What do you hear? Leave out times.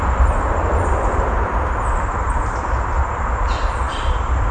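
Woodland ambience: a steady low rumble of wind on the microphone.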